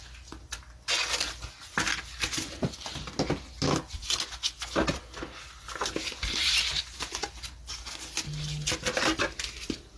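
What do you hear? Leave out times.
Trading cards and plastic card holders being handled: a quiet, scattered run of light clicks, slides and crinkly rustles as cards are sorted and set down.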